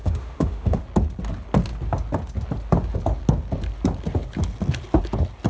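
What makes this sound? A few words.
horse hooves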